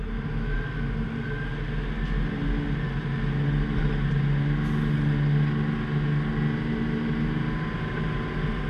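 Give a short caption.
Plow truck's Detroit diesel engine running under load.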